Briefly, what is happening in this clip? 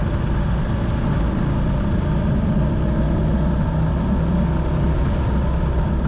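Motorcycle engine running while riding along a street, with wind rushing over the action camera's microphone as a steady low noise.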